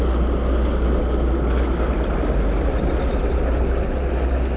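A boat engine running at low speed with water wash, over a steady deep rumble.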